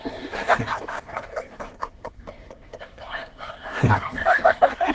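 People laughing in short bouts, heaviest about four seconds in.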